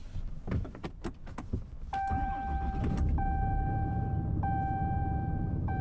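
A RAM 3500's 6.7-litre Cummins turbo-diesel starting after a few clicks and settling into a steady idle. Over the engine, a dashboard warning chime sounds four long tones in a row, about one every second and a quarter.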